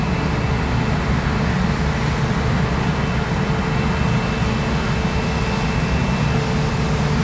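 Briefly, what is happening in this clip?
New Holland combine harvester running steadily while cutting and threshing wheat: an even low engine drone with a faint high whine on top.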